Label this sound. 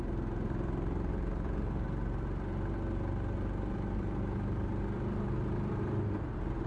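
motorcycle engine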